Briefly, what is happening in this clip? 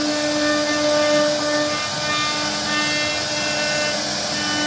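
CNC router spindle carving a wood relief: a steady high-pitched whine over the hiss of the bit cutting wood.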